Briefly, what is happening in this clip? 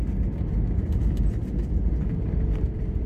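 Cabin noise of an Airbus A320neo, with Pratt & Whitney PW1100G engines, on its landing rollout.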